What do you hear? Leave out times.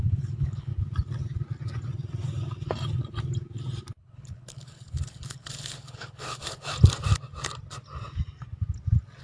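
Wooden pestle pounding in a wooden mortar.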